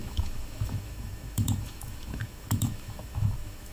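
Two pairs of quick clicks from a computer mouse at a desk, the first pair about one and a half seconds in and the second just under three seconds in. They sit over faint room hiss.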